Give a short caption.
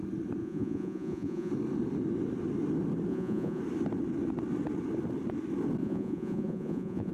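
Yamaha R1 sportbike at track speed, heard onboard with heavy wind rush over the microphone.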